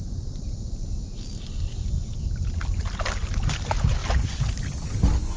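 Water splashing and sloshing around a kayak, the splashes growing busier about halfway through, with a couple of thumps near the end, over a steady low rumble.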